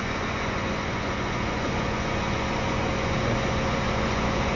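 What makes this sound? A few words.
bus engine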